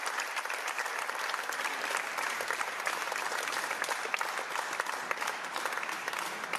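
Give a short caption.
Audience applauding steadily, a dense, even clapping from many hands.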